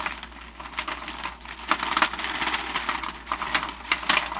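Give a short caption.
A foil chip bag of Takis crinkling as it is handled, with the rolled tortilla chips pouring out and pattering onto a metal sheet pan.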